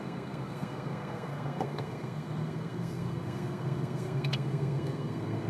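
Steady engine and road hum inside the cabin of a moving car, with a brief high click about four seconds in.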